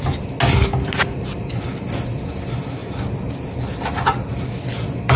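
Wooden spatula stirring and scraping fried bitter gourd in a nonstick frying pan, with a few short scrapes and knocks, the loudest about half a second in.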